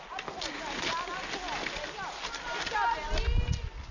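Distant voices of several people calling out, with scattered sharp clicks and a low rumble near the end.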